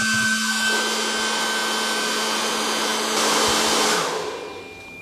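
Two hair dryers blowing steadily. A little over four seconds in they wind down and fade out, as the Bluetti AC500 power station running them from a B300 battery trips on a low battery power alarm under the roughly 4300 W load. A faint high steady tone is left near the end.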